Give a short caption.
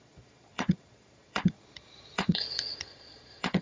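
Computer clicks.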